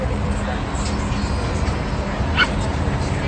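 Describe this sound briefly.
Open-air beach ambience.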